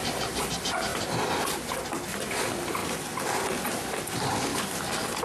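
Five-day-old Staffordshire Bull Terrier puppies giving a few short squeaks and whimpers, over the rustle of bedding and fur as a hand handles the litter.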